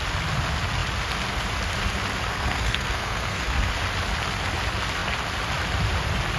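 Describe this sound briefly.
Pond fountain's jet of water falling back onto the pond surface: a steady, rain-like splashing with an uneven low rumble underneath.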